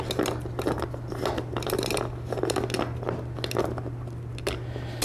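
Inflatable raft's plastic valve being unscrewed by hand from the PVC tube: a run of small irregular plastic clicks and crinkles as it spins out, over a faint steady low hum.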